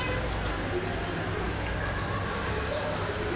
Le Passage, Tunis, Tunesien - tunis, ticket seller
At the entrance of the shopping mall. The sound of the voice of a ticket seller.
international city scapes - social ambiences and topographic field recordings
2 May, ~18:00